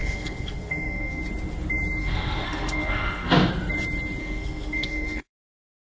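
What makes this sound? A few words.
car crash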